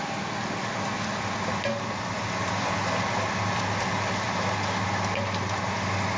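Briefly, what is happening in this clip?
Sausage and broccoli sauce sizzling in an enamelled cast-iron pot as it is stirred, with three light clicks of the utensil against the pot, over a steady low hum.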